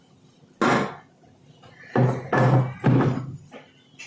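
Knocks and clunks of a flat stone being set down inside a clear plastic enclosure on coconut substrate: one sharp knock about a second in, then three more in quick succession near the end.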